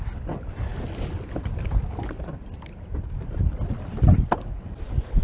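Wind buffeting the microphone on an open boat, a gusty low rumble, with a few small knocks and a heavier thump about three and a half seconds in.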